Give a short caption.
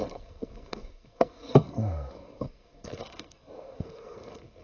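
Boots crunching and shifting on rocky gravel, with scrapes and a few sharp knocks as a parked dirt bike is handled; no engine is running.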